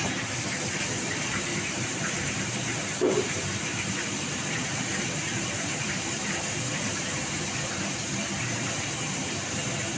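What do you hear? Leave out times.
Onion-and-spice masala frying with a steady sizzle in a large iron kadai, with an occasional single knock of the iron spatula.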